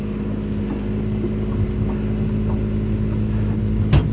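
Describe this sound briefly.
Ford F-150 pickup engine running steadily in four-wheel drive while towing a bass boat trailer out of soft sand.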